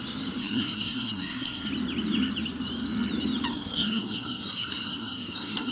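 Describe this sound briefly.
Small songbirds chirping and singing in a continuous chorus of rapid high trills, over a low steady background rumble.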